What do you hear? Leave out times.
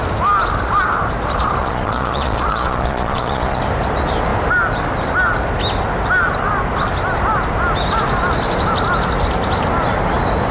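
Wild birds calling over a steady low wind rumble.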